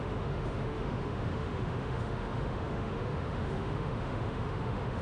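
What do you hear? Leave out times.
Loud, steady roar of water rushing out of a dam's opened outlet channel.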